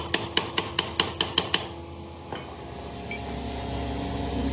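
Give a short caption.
A hammer striking the metal end cover of an electric pump motor's housing to drive it down over the shaft bearing.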